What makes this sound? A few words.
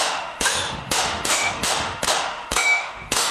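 pistol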